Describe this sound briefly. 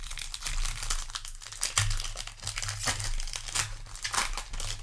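Foil wrapper of a Magic: The Gathering play booster pack crinkling and tearing as it is opened by hand.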